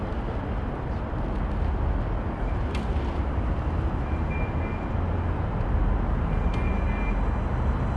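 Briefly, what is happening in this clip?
Steady city background noise: a low, even rumble of road traffic.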